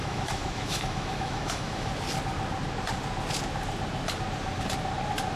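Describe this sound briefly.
Machete chopping the husk of a king coconut on a wooden block.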